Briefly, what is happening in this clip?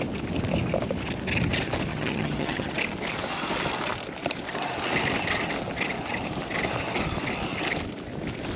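Mountain bike ridden along a rough, muddy trail: a steady rush of tyre and trail noise with many small knocks and rattles from the bike.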